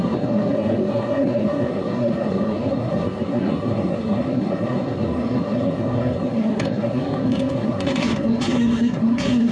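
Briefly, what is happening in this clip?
Sinker EDM burning letters into flat stock with a graphite electrode submerged in its dielectric oil bath: a steady electrical hum with a held buzzing tone.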